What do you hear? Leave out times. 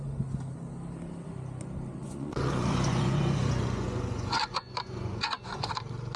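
Yamaha YZF-R1's inline-four engine running low and steady.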